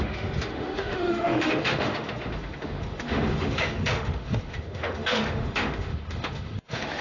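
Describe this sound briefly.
Dairy-beef steers mooing again and again, in several long drawn-out calls spread across the stretch, with knocks and rattles in between from steel pipe gates.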